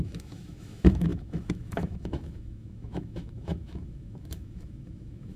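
Irregular light clicks and knocks of a loose wall plug socket being wiggled in its mounting, loose because one of its fixing screws is missing. The loudest knock comes about a second in.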